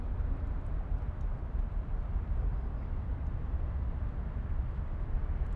path of seasons, vineyard, piramida, maribor - ice chips
small parts of ice, crows, traffic hum
Slovenia, 5 February 2014